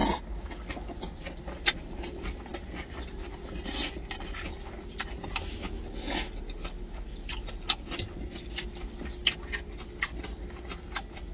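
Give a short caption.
Someone eating from a stainless-steel bowl: chewing, with scattered clicks and a few short scrapes of a spoon and chopsticks against the bowl, over a steady low hum.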